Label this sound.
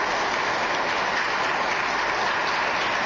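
applause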